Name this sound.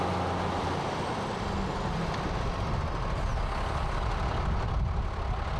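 diesel engine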